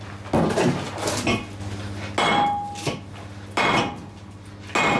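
Sledgehammer blows on a handled top tool driven into a red-hot 60 mm thick steel plate: four heavy metallic strikes roughly a second apart, the loudest, about two seconds in, ringing briefly.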